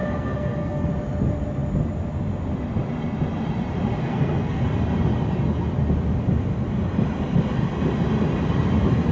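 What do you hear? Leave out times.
NS class 186 (Bombardier TRAXX) electric locomotive pulling away with an Intercity Direct train. Its electric drive whines in several tones that slowly rise in pitch as it gathers speed, over the growing rumble of wheels on the rails as the coaches roll past.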